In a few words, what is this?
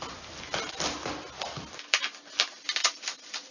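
bubble wrap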